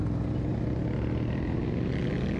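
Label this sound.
ATV engine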